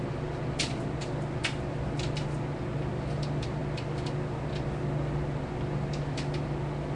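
Light, irregular clicks and ticks from fishing rods and their reels being handled, over a steady low hum.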